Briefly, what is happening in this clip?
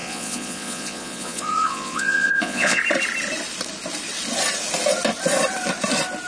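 Metal spatula scraping and knocking against a cast-iron pan as a baked pizza is worked loose and lifted out.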